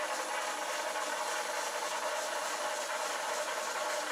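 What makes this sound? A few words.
metal lathe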